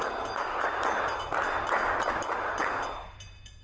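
Many people clapping their hands, a dense patter with some sharper claps standing out, fading away about three seconds in.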